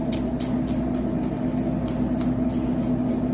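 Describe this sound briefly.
Fingernails scratching and picking at a scalp through hair to loosen dandruff flakes.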